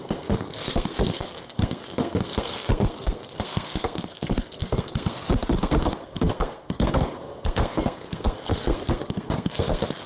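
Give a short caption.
Fireworks display in full barrage: aerial shells bursting one after another in quick, unbroken succession, with crackling stars mixed in.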